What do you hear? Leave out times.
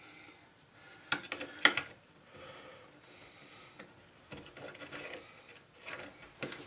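Small metallic clicks and scraping as a quick-connect adapter is threaded by hand onto a bathroom faucet spout.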